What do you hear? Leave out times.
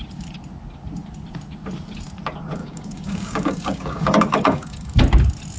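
Spinning fishing reel being cranked.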